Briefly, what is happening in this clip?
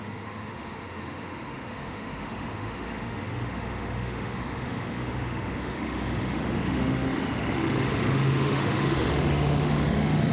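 Siemens Desiro Classic diesel railcar pulling into a platform.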